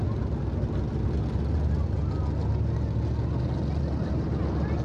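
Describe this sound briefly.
Dirt-track stock car engines running at low speed with a steady, low rumble as the cars roll slowly around the track.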